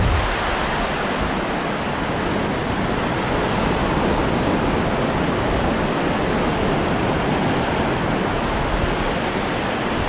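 Ocean surf on a beach: a steady rushing of waves, with two brief low buffets, one at the very start and one near the end.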